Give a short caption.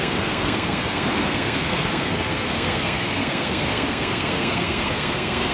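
Steady rushing roar of Niagara River rapids pouring over the brink of the Horseshoe Falls.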